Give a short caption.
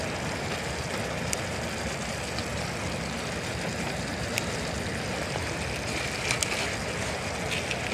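Twigs and sticks burning in a small folding wood stove, giving a few sharp crackles, over a steady low rumble of wind on the microphone.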